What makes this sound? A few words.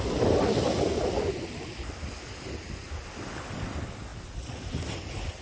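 wind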